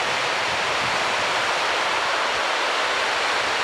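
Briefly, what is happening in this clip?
Surf breaking on a beach: a steady rushing noise of waves and white water.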